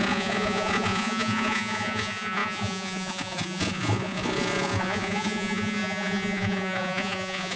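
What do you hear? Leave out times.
A race-tuned Yamaha F1ZR two-stroke motorcycle being ridden hard around the circuit. The engine pitch climbs through each gear and drops at the shifts and corners, over and over.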